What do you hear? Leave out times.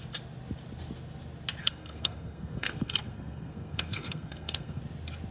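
Light metallic clicks and clinks, in scattered clusters, as a crankshaft locking tool and its bolt are fitted by hand to the crank sprocket while the timing belt is being set. A low steady hum runs underneath.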